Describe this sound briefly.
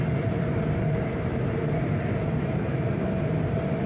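Interior noise of a Bangkok MRT Blue Line metro train running between stations: a steady rumble with a faint steady hum over it.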